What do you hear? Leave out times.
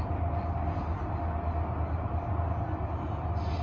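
Inside a CRRC Changchun low-floor light rail vehicle running at speed through a tunnel.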